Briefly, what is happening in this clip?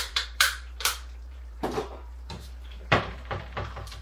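Wooden spoon knocking and scraping against a skillet as a meat sauce is stirred: a scatter of sharp clacks.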